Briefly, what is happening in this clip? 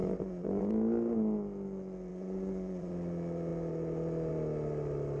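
Honda XR600's single-cylinder four-stroke engine running as the dirt bike rides along a dirt road. The engine note rises and falls with the throttle, with a few short climbs and dips in revs.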